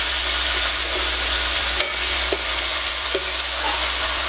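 Bacon strips sizzling in a frying pan with a steady hiss, with a sharp click about two seconds in and a couple of lighter taps as a fork turns the strips in the pan.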